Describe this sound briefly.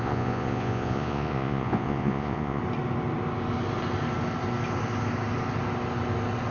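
Concord gas furnace running steadily.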